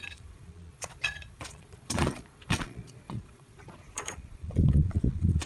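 Handling noise from scooter parts being picked up and sorted: scattered clicks and light metal clinks, with a cluster of low knocks about four and a half seconds in.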